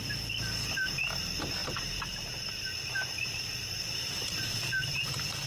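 Night chorus of coquí frogs repeating short two-note chirps over a steady high-pitched insect trill, with a pickup truck's engine running low underneath.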